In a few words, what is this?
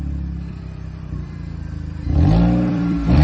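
car engine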